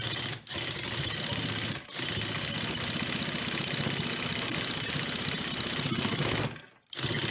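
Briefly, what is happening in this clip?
Drill-driven DIOLD reciprocating-saw attachment cutting a dry birch board: the drill motor's steady whine over the blade's rattling, clattering strokes.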